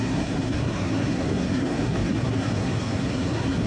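Hardinge DV59 lathe running steadily under power, its two-speed 220-volt three-phase motor in low range driving the spindle.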